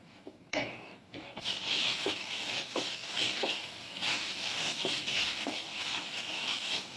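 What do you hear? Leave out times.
Hands mixing and kneading crumbly bread dough in a bowl.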